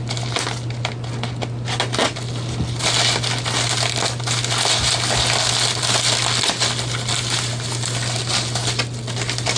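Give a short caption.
Packaging crinkling and rustling as a parcel is unwrapped by hand, with scattered sharp crackles, over a steady low hum.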